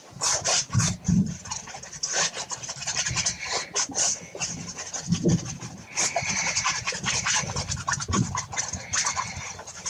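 Paintbrush scrubbing and dabbing acrylic paint onto a canvas: a run of irregular, dry scratching strokes.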